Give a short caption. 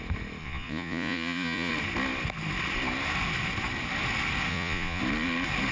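Honda CRF250 dirt bike's four-stroke single-cylinder engine under way, its note rising and falling repeatedly as the throttle is opened and closed, with a few brief drops as the rider rolls off. Wind rushes over the helmet-mounted camera's microphone.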